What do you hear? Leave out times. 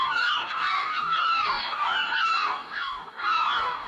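A flock of black-headed gulls calling all at once: many short cries overlapping in a continuous clamour.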